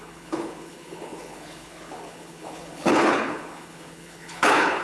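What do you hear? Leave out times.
A red plastic toy wheelbarrow scraping, rattling and knocking on a hard floor as a small child pushes it and tips it up, in a series of irregular bursts with a steady low hum underneath.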